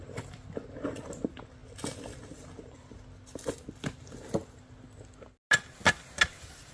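Earth being tamped around the foot of a newly set wooden post with a wooden pole: faint scattered knocks and scuffs, then three quick, sharp thuds near the end.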